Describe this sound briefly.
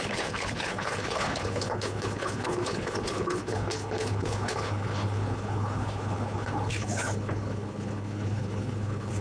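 Electric mixer whipping cream in a stainless steel bowl: a steady motor hum.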